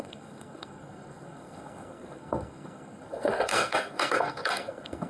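Cardboard box handled and a clear plastic packaging tray pulled out of it, crinkling and crackling. It starts quiet, with one knock about two seconds in, then a run of sharp crinkles a second later and a few more near the end.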